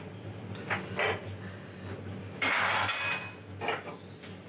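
Pots and metal utensils clinking and knocking on a kitchen counter beside a gas stove as it is cleared for wiping. There are a few separate knocks and a longer rattling clatter about two and a half seconds in.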